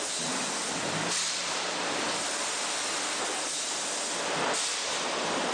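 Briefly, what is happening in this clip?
Machinery of a 6-litre PET bottle filling and capping line running: a steady loud hiss with frequent short, sharper hisses and clacks over it.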